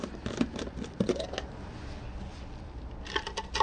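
Screw-on metal lid being twisted off a plastic jar: a run of scraping clicks from the threads through the first second and a half. A few sharper, slightly ringing clinks come near the end as the differential is hooked out of the jar.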